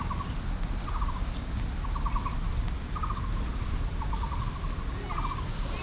中壢藝術園區, Taoyuan City - in the Park
in the Park, Bird call, traffic sound